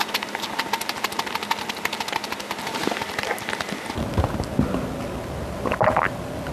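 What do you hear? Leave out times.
A person chewing crunchy food close to a clip-on microphone.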